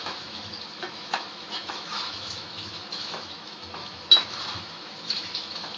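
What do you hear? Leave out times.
Metal ladle stirring and scraping prawn gravy in a metal kadai, with irregular clinks and scrapes against the pan.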